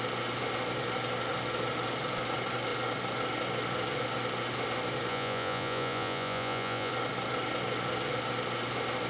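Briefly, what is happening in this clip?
Film projector running: a steady mechanical whirr with several constant tones, unchanging throughout.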